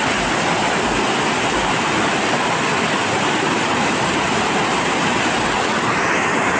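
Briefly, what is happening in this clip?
Steady rushing of a muddy mountain river running fast in rapids over boulders.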